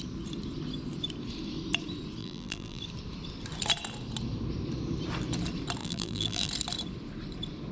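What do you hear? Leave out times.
Small clicks, taps and scrapes of hands handling a knotted monofilament fishing line and plastic floats as the tangle is worked free, over a steady low background rumble.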